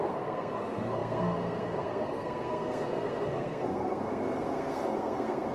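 Metro train running: a steady rolling noise of wheels on track with a faint steady whine.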